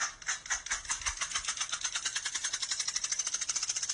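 A cat's hind paw scratching rapidly against its plastic cone collar, a fast, even scraping rattle of about eight to ten strokes a second that gets slightly quicker.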